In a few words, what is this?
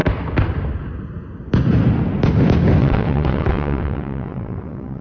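fireworks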